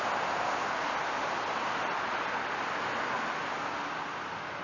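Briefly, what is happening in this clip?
Jet airliner's turbofan engines passing low overhead on final approach.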